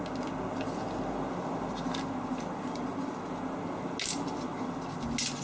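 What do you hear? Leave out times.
Small metal parts being handled while an electric motor's brush housing is taken apart.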